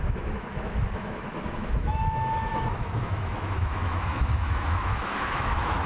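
Steam locomotive working a passenger train, its exhaust a steady low rumble. About two seconds in, it gives one short single-note whistle lasting under a second.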